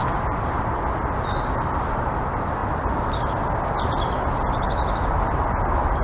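Steady outdoor rushing noise with a few faint, high bird chirps scattered through it.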